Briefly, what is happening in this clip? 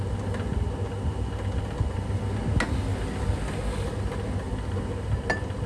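A hammer tapping a ball bearing down into the bore of a machined steel hub.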